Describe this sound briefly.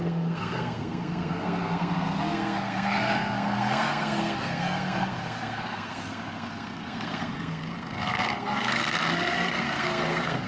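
Mud-racing truck engines revving hard, the pitch climbing and falling again and again.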